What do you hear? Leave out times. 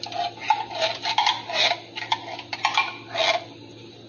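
A spoon scraping condensed cream of mushroom soup out of a metal can and knocking against the can and a nonstick pan while stirring it into cheese sauce.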